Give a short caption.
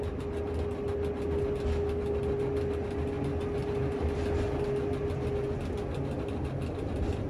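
Pilatus Railway electric cogwheel railcar running at steady speed up the rack track, heard from inside the car: a constant low drone and rumble of motors, wheels and rack gearing, with a single steady whine held at one pitch throughout.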